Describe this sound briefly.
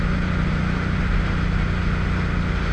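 Motorcycle engine running under way, with a steady rush of wind over it.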